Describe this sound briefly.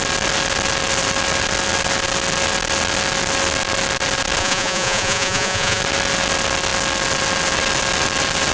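Align T-Rex 500E electric RC helicopter heard from its onboard camera in flight: a steady, loud whine from the electric motor and drive gears over a rush of rotor wash on the microphone.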